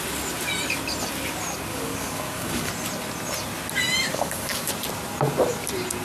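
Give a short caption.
Short, high animal calls that glide in pitch over a steady background: a few early on.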